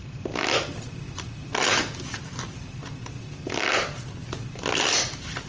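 A deck of tarot cards being shuffled by hand: four short bursts of card noise, about a second or two apart.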